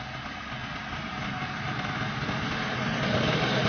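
A vehicle engine running with road noise, growing steadily louder.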